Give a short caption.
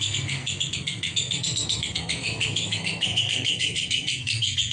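Lovebirds chattering in the nonstop 'konslet' style: a fast, unbroken high twittering with no pauses.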